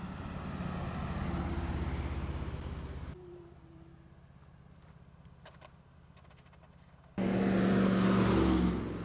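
Road vehicles passing close by: engine and tyre noise with a low hum swells for a few seconds and cuts off abruptly. After a quieter stretch with a few clicks, another loud passing vehicle comes in suddenly near the end.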